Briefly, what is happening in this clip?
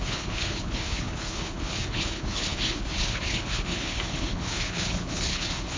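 Teak handrail hand-sanded with 120-grit sandpaper, the coarse first sanding before varnish.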